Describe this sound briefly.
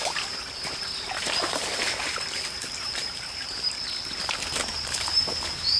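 Rainforest ambience with a steady high insect drone throughout. Footsteps and rustling on dry leaf litter fill the first part.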